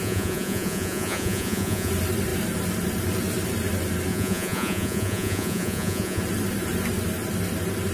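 Chicken pieces and onions sizzling steadily in oil in a frying pan on a low gas flame, with a spatula stirring them through. A steady low hum runs underneath.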